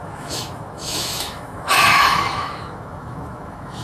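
A woman's breathy sigh about two seconds in, a single exhale that fades away, after a couple of faint soft breaths.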